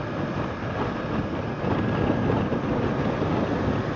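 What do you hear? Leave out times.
Steady rush of wind over the rider's microphone, with the sport motorcycle's engine and tyre noise underneath as it rides along at speed.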